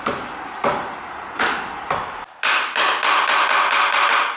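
Small claw hammer tapping a wooden dovetail joint closed: a few spaced taps, then a quicker run of about eight taps that stops shortly before the end.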